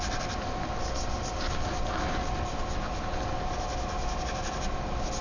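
Green soft pastel stick scratching across drawing paper in repeated strokes, a soft dry hiss as colour is laid into the shading.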